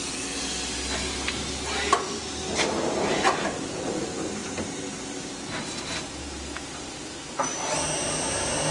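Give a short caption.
Tsugami S25D CNC Swiss-type lathe running.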